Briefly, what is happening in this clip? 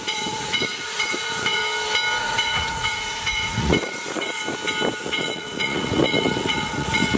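Western Maryland 1309, a 2-6-6-2 articulated steam locomotive, working away under steam. Its exhaust beats are uneven, and there is a loud, continuous hiss of steam from around the cylinders. Several steady high-pitched tones run underneath.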